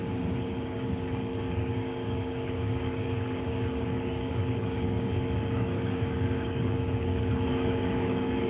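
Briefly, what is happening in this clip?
Nitrogen purge of the Soyuz-FG rocket's engine combustion chambers on the pad.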